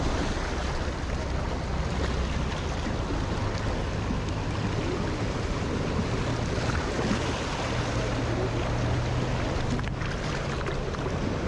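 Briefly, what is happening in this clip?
Sea waves washing and surging over sandstone shore rocks: a steady rushing of water.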